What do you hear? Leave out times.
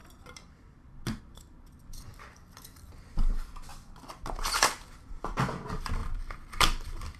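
Hands unpacking a hockey card box: cardboard and wrapping torn and rustled, with scattered sharp clicks and taps of hard plastic card cases being handled and set down.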